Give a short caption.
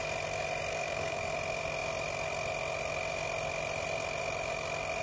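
Greenworks 24V cordless portable air compressor running steadily, its pump inflating a car tyre. The sound is an even, unbroken hum.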